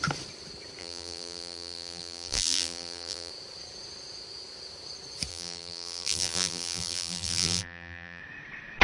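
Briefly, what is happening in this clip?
Two air rifle shots.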